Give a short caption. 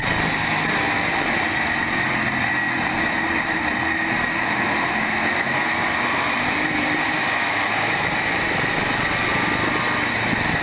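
SK modified race car's V8 engine running flat out at racing speed, heard from on board. The engine note rises and falls through the corners over a steady high whine.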